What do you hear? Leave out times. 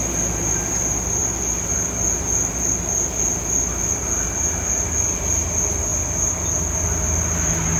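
Steady shrill trill of crickets, with the low hum of a ProVap 110 oxalic acid vaporizer running underneath as it pushes vapour into a beehive entrance to treat for varroa mites.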